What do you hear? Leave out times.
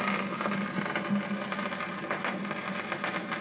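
Electric record player: a few sharp clicks over a low steady hum.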